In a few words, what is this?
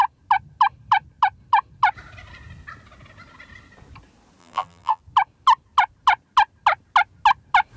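turkey call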